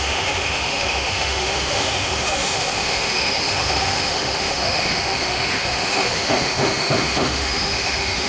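Steady hiss of compressed air with a faint high whine over a low hum, and a few light knocks about six and a half to seven and a half seconds in.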